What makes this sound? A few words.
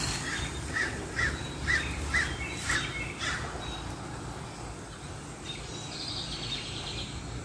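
dog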